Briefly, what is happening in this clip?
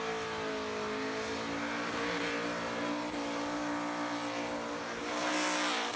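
Toyota Land Cruiser farm ute doing a burnout: the engine is held at high revs, its pitch dipping and climbing back several times, over the hiss and squeal of spinning tyres.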